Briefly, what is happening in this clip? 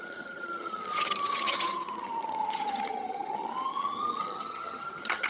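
A siren wailing slowly.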